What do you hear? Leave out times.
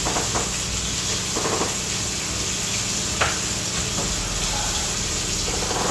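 Chicken frying in a skillet: a steady sizzle, with a few brief knocks from handling scattered through.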